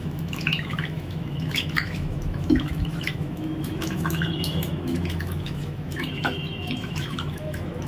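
A hand squishing and turning raw Bombay duck fish pieces in an oily spice marinade in a bowl: faint, irregular wet squelches and small clicks, over a low steady hum.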